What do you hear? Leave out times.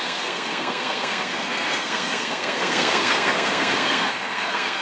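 Open-top hopper cars of a CSX freight train rolling past close by, a steady noise of steel wheels running on the rails.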